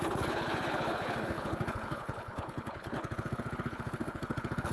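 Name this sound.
small engine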